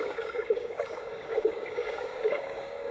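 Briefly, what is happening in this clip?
Muffled underwater water noise heard through a compact camera's underwater housing, with many small clicks and crackles and a faint wavering tone now and then.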